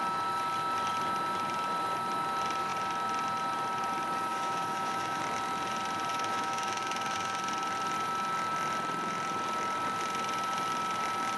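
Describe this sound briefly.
Helicopter engine and rotor noise heard from inside the cockpit: a steady loud rush with several steady high-pitched whines, as the helicopter hovers down onto a helideck to land.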